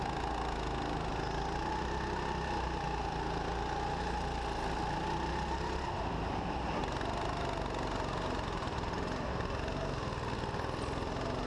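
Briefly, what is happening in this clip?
Go-kart's small engine running at speed, heard from on board, its pitch rising and falling several times as the kart speeds up and slows.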